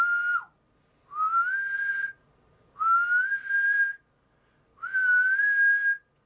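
A man whistling into a transmitter's microphone: five separate notes about a second each, every one sliding up briefly and then held on a steady pitch, with short gaps between. It is a whistle test tone to drive a single-sideband transmitter to its peak output.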